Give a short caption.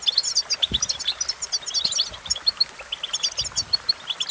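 European goldfinch singing: a fast, continuous twittering of short high chirps and trills.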